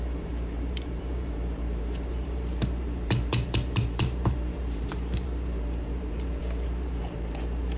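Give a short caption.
Tubing cutter being worked around the aluminium can of an old dry electrolytic capacitor to cut it open.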